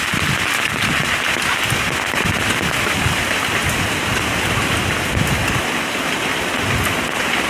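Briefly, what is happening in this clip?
Steady rain with scattered sharp drip ticks.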